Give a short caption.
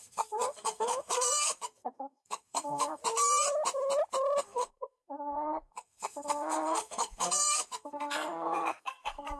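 Chickens clucking.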